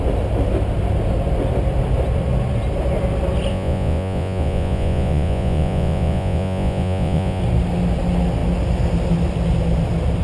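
Steady low rumble of a distant motor, with a low hum that grows stronger about halfway through.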